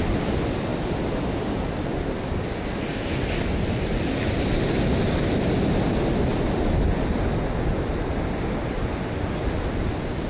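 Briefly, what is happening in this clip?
Surf from a rough sea breaking on the shore, a steady wash of waves, with wind rumbling on the microphone.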